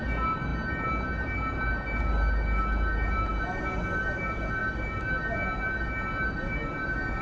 Rijeka, Croatia, ShopAlarm - StreetSundayAlarm - AWARE - Loud part from 1:30